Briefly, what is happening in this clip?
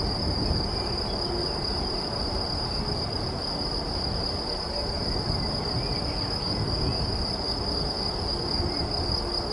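Crickets chirring steadily in one unbroken high-pitched drone, over the low, distant rumble of a Boeing 747-400F freighter's jet engines as it taxis.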